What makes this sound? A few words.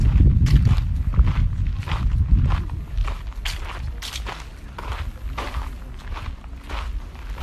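footsteps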